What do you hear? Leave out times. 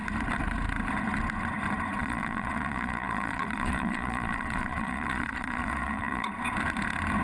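1923 Diatto 20S engine running steadily under way.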